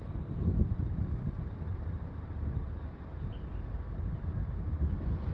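Low, steady rumble of road traffic mixed with wind buffeting the phone's microphone.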